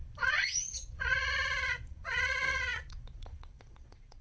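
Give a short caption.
Baby vervet monkey screaming: a quick rising squeal.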